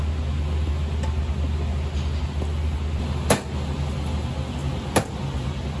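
Filled aluminium chiffon tube pan tapped twice on a stainless steel counter, two sharp knocks about a second and a half apart, to knock the large air bubbles out of the batter. A steady low hum runs underneath.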